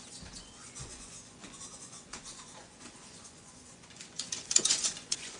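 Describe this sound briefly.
Clothes hangers scraping and clacking along a closet rail as garments are pushed aside.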